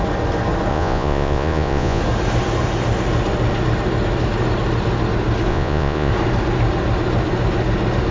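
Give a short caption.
A CC206 diesel-electric locomotive's engine running steadily with a low, even hum.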